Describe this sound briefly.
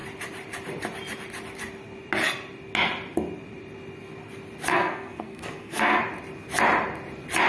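Chef's knife julienning carrot on a cutting board. The blade taps the board in quick light strokes.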